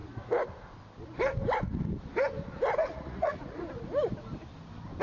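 Belgian Malinois barking: about nine short, sharp barks at uneven intervals.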